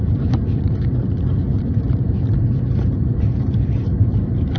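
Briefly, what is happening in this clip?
Steady low rumble of a car running, heard inside its cabin. Scattered small clicks and crinkles come from a plastic toy packet and kinetic sand being handled close by.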